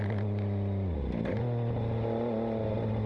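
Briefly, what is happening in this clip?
MV Agusta Brutale 800's three-cylinder engine through a zero exhaust with no silencer, loud and raw.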